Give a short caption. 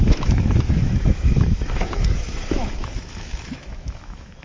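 Riding noise from a mountain bike going fast down a dirt trail: wind buffeting the camera microphone, tyres rumbling on dirt, and repeated knocks and rattles from the bike over bumps.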